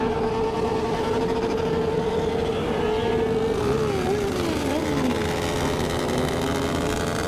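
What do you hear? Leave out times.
Many motorcycle engines running together in a large group ride. One engine note holds steady.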